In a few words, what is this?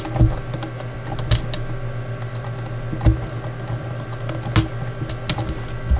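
computer keyboard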